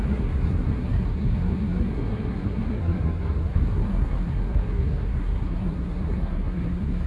Hsinchu Station - Traffic noise
Train traveling through, From the underpass towards the oppositeSony, PCM D50 + Soundman OKM II
Hsinchu City, Taiwan, 24 September 2013